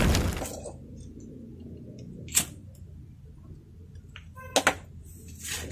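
Cut paper strips rustling loudly as they are gathered up, fading out within the first second. Then a quiet room with a few faint clicks and taps of the paper and a plastic lighter being handled and set down on the desk.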